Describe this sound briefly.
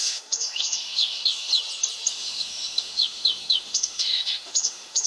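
Small birds chirping: quick series of short, high, down-slurred notes, evenly spaced in places, over a steady high insect-like buzz.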